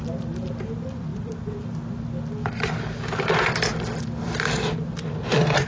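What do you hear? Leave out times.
Light rustling and handling noises of hands and small objects moving on a tabletop.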